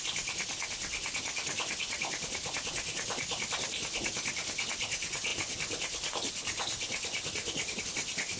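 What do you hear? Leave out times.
Two palms rubbed briskly together to warm the hands.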